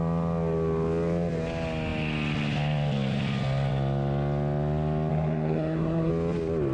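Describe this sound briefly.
Small-capacity pit bike engines racing, their note climbing and falling with throttle, broken by sudden steps in pitch at gear changes.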